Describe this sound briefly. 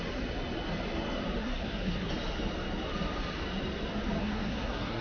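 Shopping mall concourse ambience: a steady low rumble of background noise with faint, indistinct voices carried through a large, hard-surfaced hall.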